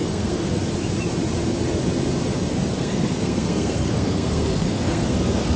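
Steady low outdoor background noise with no distinct events, growing slightly louder.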